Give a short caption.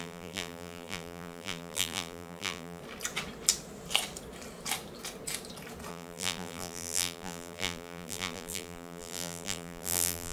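Close-miked chewing and crunching of fried salt-and-pepper shrimp and vegetables.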